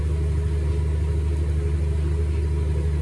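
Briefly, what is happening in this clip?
John Deere S670 combine running steadily under load, heard from inside the cab as a constant low drone while it unloads grain into a cart alongside.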